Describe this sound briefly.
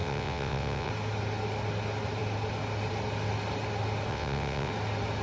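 Heavy road-works machinery running steadily.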